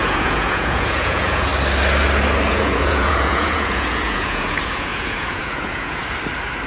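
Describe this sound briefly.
City road traffic.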